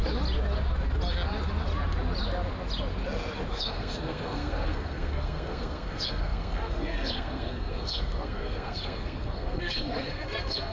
walking over Victoria square. The place is quite populated, mainly by refugees, who used to have their tents here recently. Passing a corner where food is distributed to people, and kids are sitting around drawing pictures on paper.
(Sony PCM D50, OKM2)
Athina, Greece, April 2016